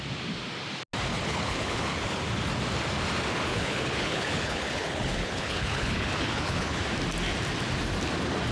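Steady rushing of wind and waves breaking on a beach, loud and unbroken. About half a second in it cuts out for an instant, then resumes.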